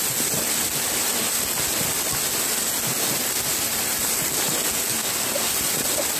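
Steady rain falling, an even hiss of water without a break.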